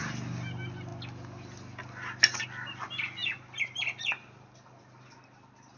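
Farrier's hammer tapping horseshoe nails into a horse's hoof: one sharp knock about two seconds in, then a quick run of light, ringing metal taps that stops near the middle.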